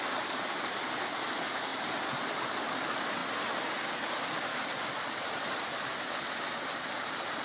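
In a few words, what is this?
stream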